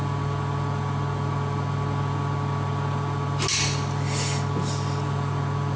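Steady low machine hum, with a sharp click about three and a half seconds in and a fainter one shortly after.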